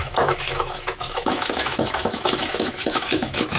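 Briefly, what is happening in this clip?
A hand whisk stirring and scraping in a bowl of beaten eggs, lemon juice and sugar, giving a dense run of irregular clicks and scrapes.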